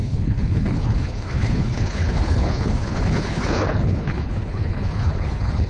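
Wind rushing over a GoPro's microphone on a skier moving downhill, with skis hissing and scraping over packed snow; a louder scrape of the ski edges swells up around the middle.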